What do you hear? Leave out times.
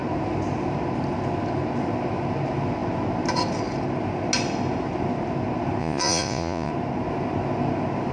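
Metal serving spoon clinking and scraping against a nonstick frying pan and a ceramic plate as pasta is spooned out, more than a dozen sharp clinks at irregular intervals. A steady background hum runs underneath.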